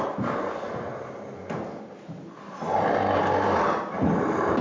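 A person snoring in imitation of the sleeping wolf: two long snores, one at the start and one about three seconds in.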